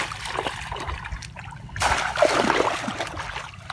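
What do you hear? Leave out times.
Shallow muddy paddy water splashing and sloshing as people wade through it and plunge bamboo basket fish traps into it, in irregular bursts.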